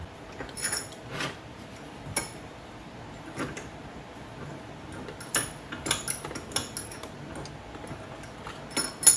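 Scattered sharp metallic clicks and clinks from metal tools and a steel bench vise being handled, some ringing briefly; the loudest clink comes near the end.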